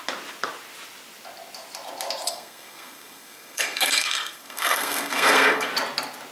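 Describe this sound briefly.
Flexible metal-armoured coolant hose being handled and fitted to a lathe's coolant nozzle: light clicks, a rustling scrape of the coiled metal hose.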